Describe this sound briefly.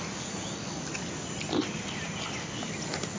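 Short animal grunts from animals at rough-and-tumble play, four of them.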